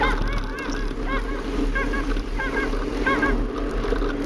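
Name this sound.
dog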